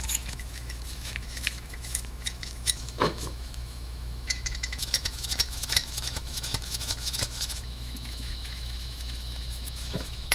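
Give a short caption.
Brass flare fittings and a black iron pipe tee being handled and screwed together by gloved hands: a run of faint small metallic clicks and ticks.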